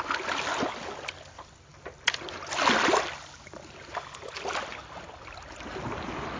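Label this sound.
water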